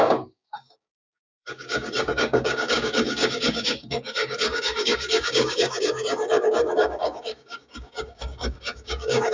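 Round needle file rasping in quick, short back-and-forth strokes as it cuts a band groove into a wet G10 (fibreglass laminate) slingshot frame. The strokes stop for about a second near the start, then run on steadily, thin out briefly near the end and pick up again.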